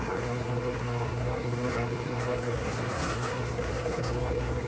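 Coin-operated front-loading washing machine running a rinse cycle: a steady machine hum with a constant mid-pitched tone over a low rumble.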